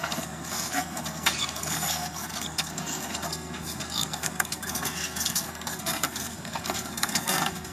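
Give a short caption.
Heavy diesel machinery engine running steadily at a low pitch.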